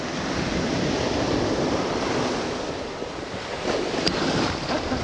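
Sea waves washing onto the shore, the surf swelling about a second in and again near the end, with wind buffeting the microphone.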